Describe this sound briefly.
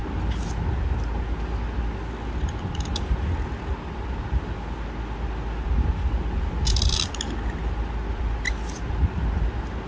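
Chisel-cut calligraphy pen nib scratching across paper in short, separate strokes while lettering, over a steady low background rumble.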